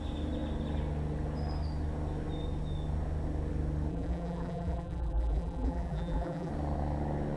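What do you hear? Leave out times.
Steady low mechanical hum.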